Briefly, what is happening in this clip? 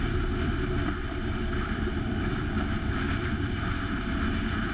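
Motorcycle engine running steadily at highway cruising speed, with wind noise rushing over the bike-mounted camera.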